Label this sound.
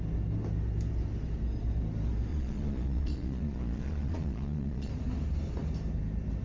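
footsteps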